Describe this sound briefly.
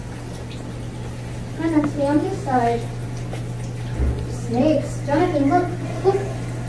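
Indistinct voices talking on and off in the background of a small room, over a steady low electrical hum and faint trickling of aquarium water.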